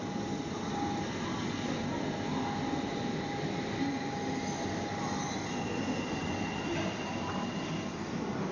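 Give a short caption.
London Underground trains running through the station: a loud, steady rumble of wheels on rail.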